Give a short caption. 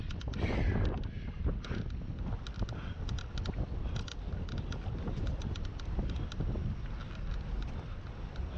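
Wind buffeting the microphone of a bicycle-mounted camera while riding into a headwind, a loud, steady low rumble with occasional sharper gusts.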